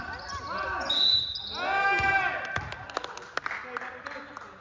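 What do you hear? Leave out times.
Basketball game sounds in a sports hall: a ball bouncing on the wooden court and quick footfalls, with players shouting and echoing through the hall.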